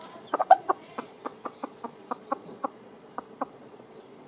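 Domestic hen clucking: a run of about fourteen short clucks over some three seconds, the first few loudest, then spacing out and stopping.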